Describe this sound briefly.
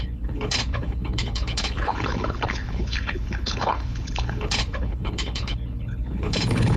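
Scattered clicks, taps and scraping from hand-tipping the drum of a miniature DIY concrete mixer and pouring wet cement into a toy wheelbarrow.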